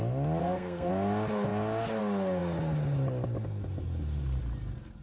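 Car engine revved up and then let back down, the pitch climbing for a couple of seconds and falling away again, cut off suddenly near the end.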